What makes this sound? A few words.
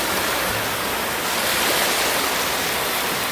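ocean waves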